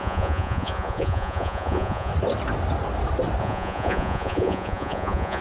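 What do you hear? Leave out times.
Small waves lapping against the hull of a small open boat, over a steady low rumble, with scattered small clicks and knocks.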